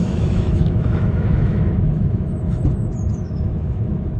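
Steady low outdoor rumble of wind on the microphone, with a few high, thin, falling bird chirps about two and a half to three and a half seconds in; the sound fades out just before the end.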